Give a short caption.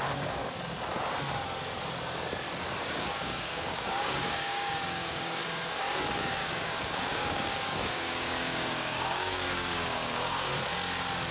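Ford F-150 engine running hard, its revs rising and falling over and over. It is being run to destruction with pulverized limestone dumped into the oil.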